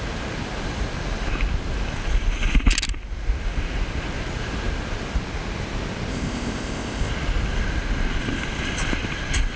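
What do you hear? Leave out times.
Wind buffeting the microphone over small waves washing on a shingle beach.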